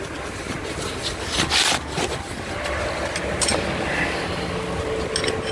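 Hand work on a car's underside: a few clicks and small knocks, the loudest a short scraping burst about one and a half seconds in, over steady wind noise on the microphone.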